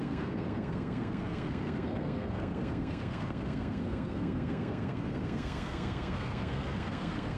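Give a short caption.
Steady wind rush on the microphone of a Honda CBR 125R motorcycle at highway speed, with its single-cylinder engine running and road noise mixed in.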